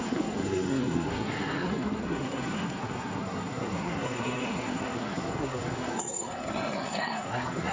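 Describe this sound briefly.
Corvette V8 engines running at low speed as a line of cars passes one after another.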